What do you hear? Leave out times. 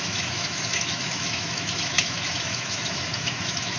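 Boiled quail eggs frying in shallow oil in a wok: a steady sizzle with scattered pops and spatters, over the even hum of a kitchen smoke extractor fan.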